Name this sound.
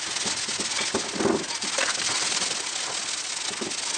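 rag rubbing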